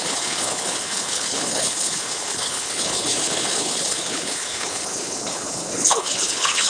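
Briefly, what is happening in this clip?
Small torch flame hissing steadily while an engine intake tube is heated to bright cherry red.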